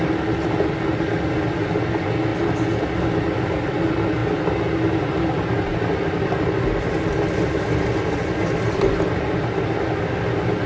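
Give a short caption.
Steady kitchen noise: food sizzling in a frying pan over the even hum of a fan, with a few faint clicks and light knocks.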